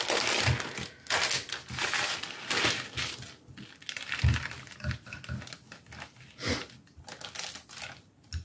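Parchment paper crinkling and rustling as it is smoothed by hand and rolled over with a wooden rolling pin, in irregular bursts that are busiest in the first few seconds. There are a couple of soft knocks, one near the start and one about halfway through.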